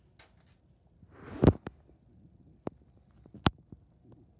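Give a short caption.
Handling noise: scattered light clicks and knocks.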